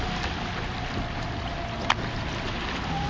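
Small boat's motor running steadily on the water with wind on the microphone, a faint droning tone held under the noise, and one sharp click about two seconds in.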